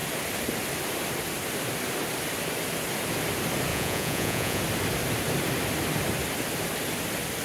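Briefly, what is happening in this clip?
Waterfall and rocky creek rapids rushing in a steady wash of water noise.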